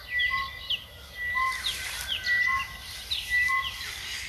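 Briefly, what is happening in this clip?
Birds calling: one repeats a short, steady note over and over at an even pace, while others give quick chirps, over a faint low rumble.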